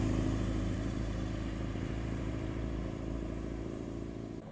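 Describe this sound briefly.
Small classic Mini-based saloon's four-cylinder A-series engine driving past at low speed.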